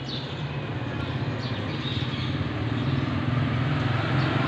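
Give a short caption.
Vehicle engine running nearby.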